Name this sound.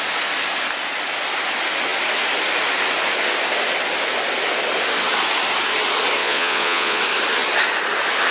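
waterfall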